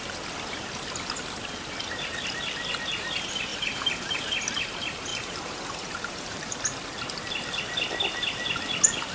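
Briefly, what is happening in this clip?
Several songbirds singing: fast descending whistled sweeps, trills of rapid repeated notes and short high chips, over a steady hiss.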